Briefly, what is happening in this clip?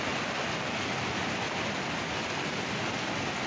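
Steady rush of water: heavy rain falling and muddy floodwater running down a road, an even hiss with no breaks.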